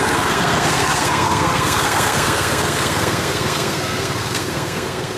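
A motor vehicle passing on the road, growing louder to a peak about one to two seconds in and then slowly fading, over a steady low rumble.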